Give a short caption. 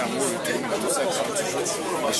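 Speech only: people talking, with voices overlapping in chatter.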